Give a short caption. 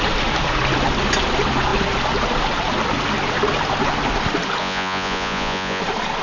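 Steady rush of a flowing stream.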